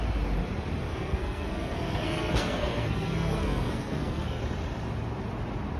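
Road traffic running on a city street, a steady rumble of passing vehicles, with one brief sharp sound about two and a half seconds in.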